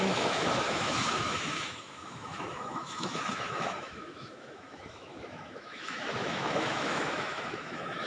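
Small waves washing up on a sandy beach. The surf swells and recedes, loud for the first couple of seconds, fading through the middle and building again in the second half.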